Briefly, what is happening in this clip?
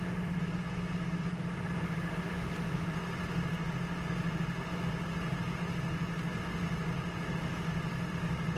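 Airbus A321 turbofan engines at taxi idle heard from inside the cabin: a steady drone with a strong low hum and several steady higher tones, level throughout as the airliner taxis.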